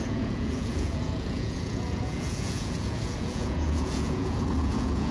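Clear plastic bag crinkling as cut fish pieces are dropped in and the bag is shaken, over a steady low rumble of traffic and market noise.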